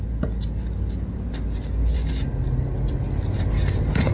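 A basketball bouncing on a concrete driveway: a light bounce about half a second in and a loud one near the end, over a low steady rumble.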